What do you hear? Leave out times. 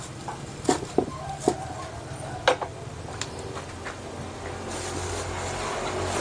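Knife chopping papaya leaves on a wooden block.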